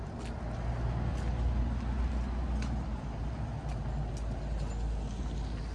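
A motor vehicle's engine running close by, a low rumble that swells about half a second in and then holds steady.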